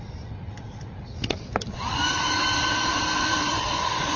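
A few light clicks from handling, then about two seconds in an electric heat gun starts up and runs steadily, its fan giving a whine over a rushing hiss of hot air, as used to soften carbon-fibre vinyl wrap.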